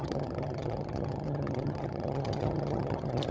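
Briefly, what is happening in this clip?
Diesel engine of a Cummins-powered truck running under way, heard from inside the cab with road noise.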